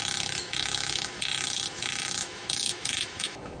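A metal rod beating the rind of a halved pomegranate in quick runs of sharp taps, about seven runs with short pauses between them, knocking the seeds out into a glass bowl.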